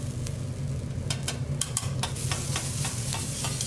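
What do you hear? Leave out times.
Fried rice sizzling on a hot steel teppanyaki griddle, with rapid clicks and scrapes of a metal spatula and tongs striking and sliding on the plate. A steady low hum runs underneath.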